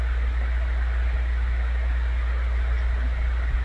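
A steady low hum under a faint even hiss, unchanging throughout: background noise from an open microphone on a video call.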